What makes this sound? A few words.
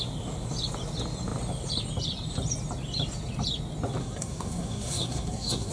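chicken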